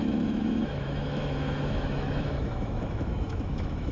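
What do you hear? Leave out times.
Dirt bike engine heard from on board, revving up and dropping back again and again in quick sweeps as the rider works the throttle through the track's turns and jumps.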